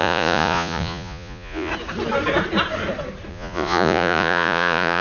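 Sitcom studio audience laughing, in two waves: one at the start that dies down by about a second in, and a louder one from about three and a half seconds in.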